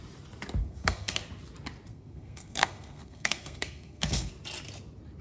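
A new canister of grated Parmesan cheese being opened: its plastic lid is pried and twisted off, then the seal under it is torn away, giving a string of irregular sharp clicks, cracks and crinkles.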